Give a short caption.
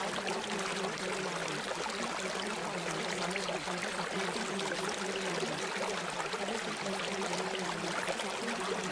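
Steady sound of running water, like a flowing stream, with a faint low hum underneath that wavers slowly.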